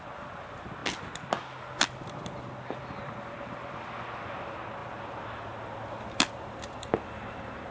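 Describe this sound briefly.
Paintball pump markers firing single shots.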